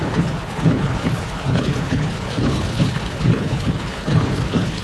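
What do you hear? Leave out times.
Heavy rain pelting a car's roof and windshield, heard from inside the cabin: a dense, steady patter, strongest in the low range.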